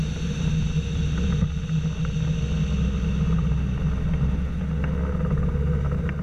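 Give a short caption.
Engine and pusher propeller of a flying inflatable boat with a delta wing, running with a steady drone.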